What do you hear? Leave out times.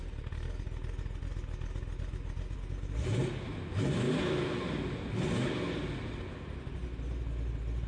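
1979 Holden VB Commodore's rebuilt 5-litre Holden V8 idling through its ceramic-coated stainless exhaust and revved several times, each rev rising and falling quickly.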